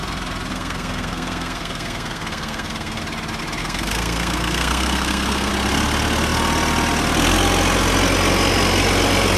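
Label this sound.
backhoe engine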